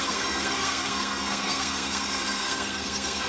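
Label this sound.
table saw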